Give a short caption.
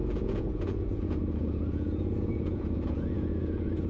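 Side-by-side UTV engine running and revving up and down as the machine is driven along.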